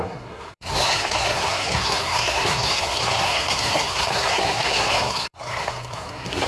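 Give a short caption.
Kitchen tap running into a plastic bowl of shredded cabbage while hands wash the leaves.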